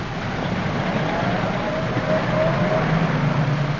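City street traffic: a motor vehicle's engine rumbling past, swelling slightly and then easing off, under the steady hiss of an old optical film soundtrack.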